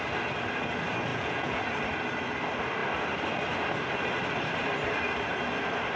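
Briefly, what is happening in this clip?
Long-distance passenger coaches rolling past close by at speed: a steady, loud rush of steel wheels on rail.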